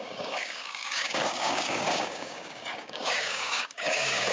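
Arrma Typhon 6s electric RC buggy driven in several bursts of throttle on loose gravel and dirt, its tires churning and spitting grit over the electric motor's whine.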